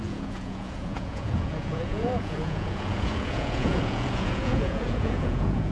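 A low, steady rumble like a motor or traffic, with faint distant voices a couple of times.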